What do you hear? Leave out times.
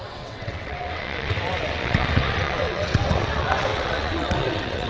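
Basketballs being dribbled on a hardwood gym floor under the indistinct chatter of many players' voices in a large gym.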